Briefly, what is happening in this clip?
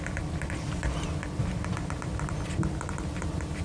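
Stylus tapping and scratching on a tablet's glass screen while handwriting: many faint, irregular light ticks, with a faint steady hum underneath.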